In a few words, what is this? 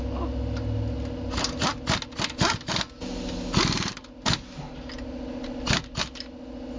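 impact wrench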